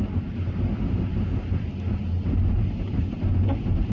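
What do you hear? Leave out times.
Car driving on a snow-covered road, heard from inside the cabin: a low, uneven rumble of tyres and engine.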